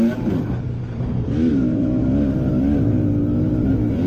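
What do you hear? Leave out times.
Kawasaki KMX125 two-stroke single-cylinder engine with a VForce 3 reed valve, revving under load on a trail ride. Its pitch climbs and falls repeatedly as the throttle is worked.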